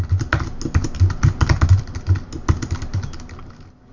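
Typing on a computer keyboard: a quick, uneven run of key presses that tails off about three and a half seconds in.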